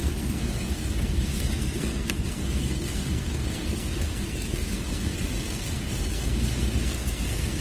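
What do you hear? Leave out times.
Steady road noise heard inside a car driving on a rain-soaked freeway: a continuous low rumble with tyre hiss off the wet road.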